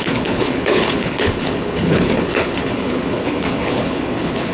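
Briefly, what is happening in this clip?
Sticky, stringy homemade glue-and-shaving-cream slime being squeezed and pulled apart by hand, giving scattered sharp clicks and pops.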